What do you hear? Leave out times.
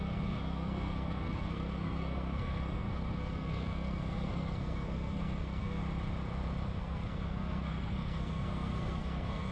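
Motorbike engine running steadily while riding, with wind and road noise.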